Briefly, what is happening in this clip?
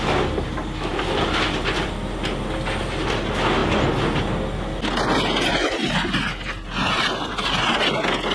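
DAF truck's engine running the hydraulics of its loader crane with a steady hum, as the grab lifts and drops scrap corrugated iron roofing sheets: repeated metallic clanks, crashes and scraping of sheet metal.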